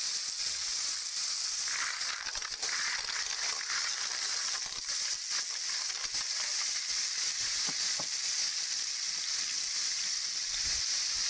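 Pan of shellfish, garlic and oil sizzling steadily, a loud hiss with scattered crackles.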